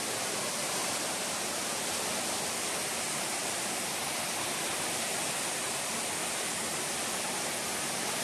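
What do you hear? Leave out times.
Steady rushing of a waterfall inside a rock cave, an even wash of water noise that does not change.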